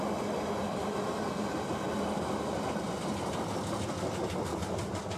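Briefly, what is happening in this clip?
A container freight train's flat wagons rolling past: a steady noise of steel wheels on the rails.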